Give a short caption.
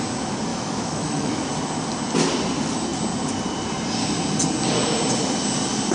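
Steady hum and whine of machinery running on a CNC router shop floor.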